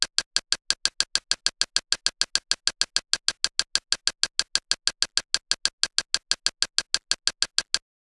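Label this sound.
interface click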